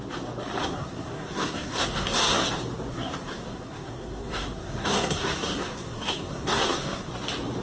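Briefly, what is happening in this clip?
Plastic knife sawing through a fried chicken tender sandwich in several short bouts, the crisp breading crackling, with rustling of the paper and foil wrapper under the plate.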